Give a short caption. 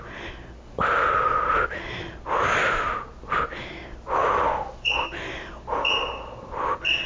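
A woman breathing hard from exertion during a squatting side-bend exercise.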